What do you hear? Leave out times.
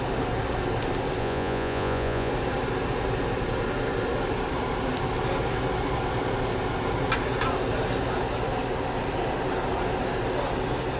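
Dumplings frying in oil in a stainless steel frying pan, a steady sizzle under a constant drone.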